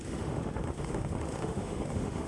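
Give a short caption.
Engine of a vehicle running as it drives along a dirt track, a steady low drone whose note shifts now and then.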